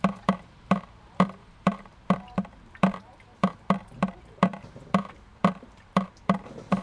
berlin, schwarzer kanal, another bucket
water drops in a bucket, stereo recording
4 August, 23:19